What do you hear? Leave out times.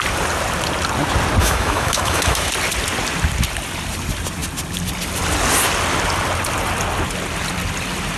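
Wind rumbling on the microphone over small waves washing at the shoreline.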